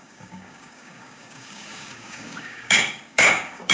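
Three raps of a wooden gavel on its sound block, about half a second apart near the end, each with a short ring: the gavel calling the meeting to order.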